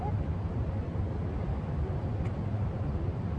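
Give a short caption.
Steady low rumble of urban background noise with no distinct events.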